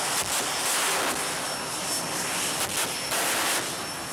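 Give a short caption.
Jet car's turbine engine running while the car stands still.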